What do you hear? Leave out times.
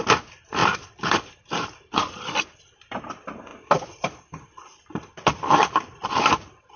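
Coconut meat being pried out of the shell with a sharp hand tool (tukalan) for copra.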